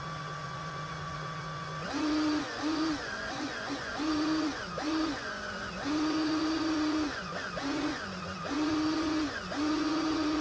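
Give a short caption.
Cordless drill boring out the remains of a broken steel thumb screw in a bandsaw blade guide, nearly through. The motor speeds up and slows again and again as the trigger is feathered.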